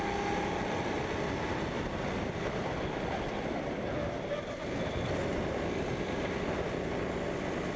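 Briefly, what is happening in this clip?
Go-kart engine running hard.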